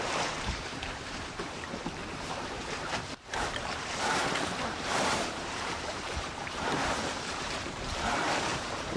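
Water rushing and splashing along the wooden hull of a gaff cutter under sail, rising and falling in repeated washes, with wind on the microphone. The sound briefly drops out a little after two and a half seconds in.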